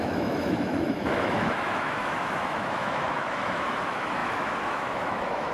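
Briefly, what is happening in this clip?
Trams running past on their rails.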